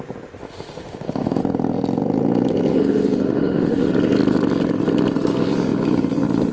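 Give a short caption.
Electric motor and gear drivetrain of a Traxxas TRX-4 RC crawler whining as it crawls, the pitch rising and falling with the throttle.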